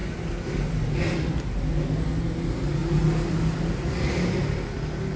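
A steady low hum, with two brief soft rustles about one and four seconds in, from a thin plastic keypad membrane being handled.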